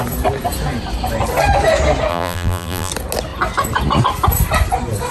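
Gamecock roosters clucking: a few short, faint calls scattered through, with a pitched call near the end.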